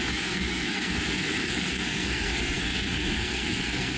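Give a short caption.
An aircraft passing overhead.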